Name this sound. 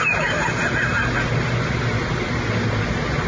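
laughter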